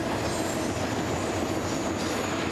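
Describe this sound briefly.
Double-stack container well cars of a freight train rolling past: a steady rumble of steel wheels on rail.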